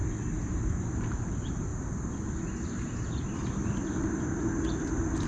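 Outdoor ambience at the water: a steady, high insect trill over a low rumble of wind and distant road traffic. A low hum grows louder about three and a half seconds in.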